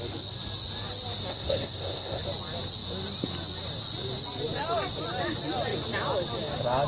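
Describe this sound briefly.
Steady, high-pitched chorus of summer insects with a fine, even pulse, the loudest sound throughout. Faint distant voices are heard under it now and then.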